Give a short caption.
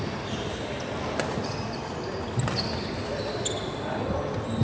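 Badminton play on a wooden court: rackets striking the shuttlecock in sharp cracks, sneakers squeaking on the floor, and footfalls, with voices in the background throughout.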